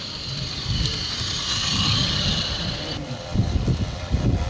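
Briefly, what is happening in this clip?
Model live steam locomotive on a 16mm-scale garden railway passing close by.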